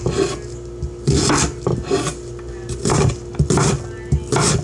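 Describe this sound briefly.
Chef's knife chopping an onion on a wooden cutting board.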